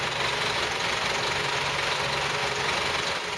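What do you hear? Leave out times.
Heavy-duty tow truck's diesel engine idling steadily.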